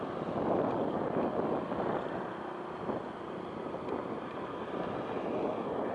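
Steady drone of fishing boat engines under way, mixed with a rushing noise of wind and sea.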